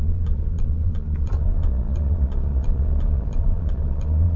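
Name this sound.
turn signal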